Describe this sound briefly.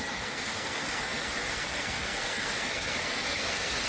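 Muddy storm runoff rushing down a dirt slope.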